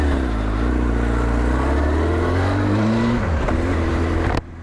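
Motorcycle engine accelerating, its pitch climbing with the revs and dropping back at gear changes about a second in and again about three and a half seconds in. A sharp click sounds near the end.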